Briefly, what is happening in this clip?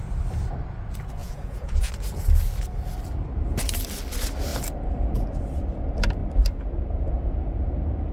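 Car travelling at highway speed, heard from inside the cabin: a steady low rumble of road and engine noise.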